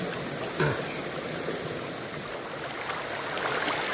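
Stream water running steadily, with one short knock about a second in.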